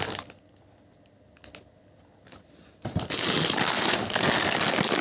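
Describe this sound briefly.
Kurkure Masala Munch crisp packet crinkling as it is handled and torn open, in three long bouts of dense plastic crackling.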